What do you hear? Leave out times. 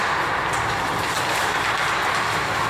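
Ice hockey game in play in a rink: a steady hiss of skate blades on the ice, with sharp clacks of sticks on the puck now and then.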